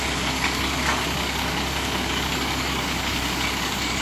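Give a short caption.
XCMG XE150D hydraulic excavator's diesel engine running steadily with a low hum while it works its boom and bucket in the dirt.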